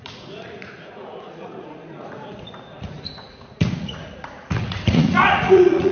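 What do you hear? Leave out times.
Table tennis balls bouncing, with many short sharp clicks on the table, bats and floor, among voices in the hall.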